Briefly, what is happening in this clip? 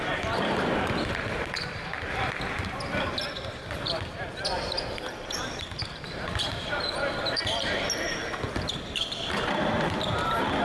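Several basketballs bouncing on a hardwood court at once, a steady irregular run of overlapping thuds, with people talking in the background.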